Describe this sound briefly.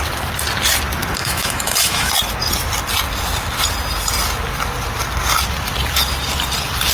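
A metal hand trowel digging in soil and twigs: scattered scrapes and crunches.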